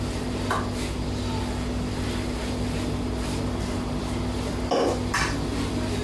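A metal utensil clinks against a frying pan four times in the second half as funchoza noodles are stirred with the meat-and-vegetable filling. A low steady hum runs underneath.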